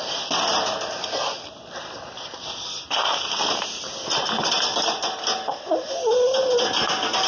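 Sharp clicks and rattles of a wire dog crate and rustling of pine-shaving bedding as a white rooster moves about inside it. Near the end the rooster makes a short, low, wavering vocalisation.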